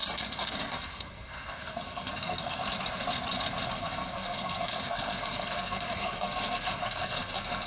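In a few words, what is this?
earthmoving machinery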